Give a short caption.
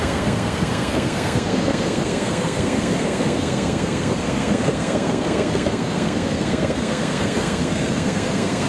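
Rough storm surf breaking and washing up a sandy beach in a steady, loud rush, with wind noise on the microphone.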